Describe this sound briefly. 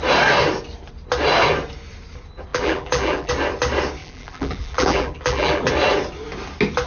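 Thin 0.6 mm stainless steel sheet rolled between the wheels of a swaging machine as its edge is turned inward.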